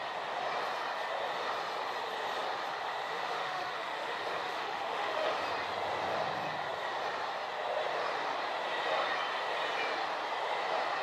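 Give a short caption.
SNCF electric locomotive hauling Intercités Corail coaches passing close by. A steady tone from the locomotive rises in loudness as it approaches.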